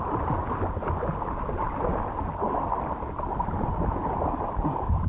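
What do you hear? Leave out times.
Seawater sloshing and splashing against a floating inner tube while a hooked snapper is hauled up by hand.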